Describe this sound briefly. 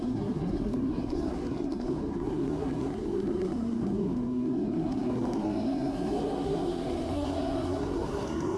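Porsche 911 SC race car's air-cooled flat-six engine, heard from inside the cabin, running hard under full throttle.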